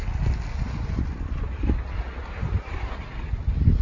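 Wind rumbling on the microphone outdoors: a steady low buffeting noise that rises and falls a little.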